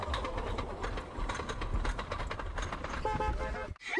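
BMW 135is coupe's turbocharged 3.0-litre straight-six pulling away in first gear, with tyre and road noise, and a brief steady tone about three seconds in. At the very end it cuts to a woman laughing.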